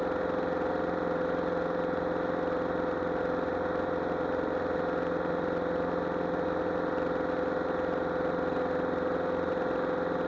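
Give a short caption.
Light single-engine airplane's piston engine and propeller running loud and steady at a constant power setting.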